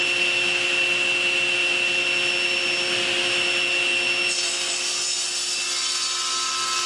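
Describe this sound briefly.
Table saw starting up and running with a steady high whine, ripping a thick two-layer plywood panel along the fence.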